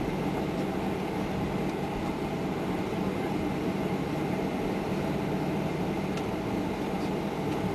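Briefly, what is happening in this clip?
Boeing 737-800 jet engines running at taxi power, heard inside the cabin, over the steady rumble of the airliner rolling along the taxiway.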